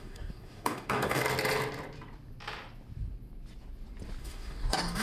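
Metal handcuffs clinking and clattering against a stainless-steel bench as a prisoner is cuffed to it, with a burst of clatter about half a second in and more clinks near the end.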